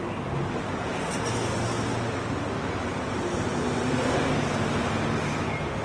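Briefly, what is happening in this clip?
Road traffic: a steady rumble of passing cars and engines that swells and eases.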